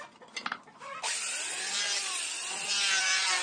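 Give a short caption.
Electric wood trim router spinning up to a high steady whine and cutting into wood, its pitch sagging slightly under load.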